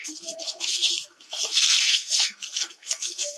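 A sheet of paper being rolled by hand into a tight tube, rustling and crinkling against the board in a string of bursts, the loudest a little over one and a half seconds in.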